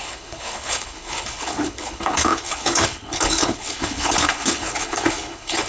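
Hands handling a hard plastic tool case and its metal latches: a handful of short sharp clicks and knocks, the loudest a little past the middle.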